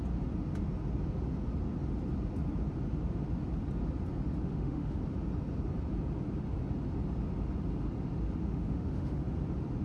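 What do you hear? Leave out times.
Airbus A321 cabin noise: a steady, loud rumble of jet engines and airflow, even throughout.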